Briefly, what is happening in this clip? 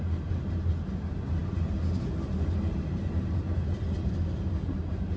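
Freight train's hopper cars rolling steadily past, a continuous low-pitched running noise heard from inside a parked vehicle.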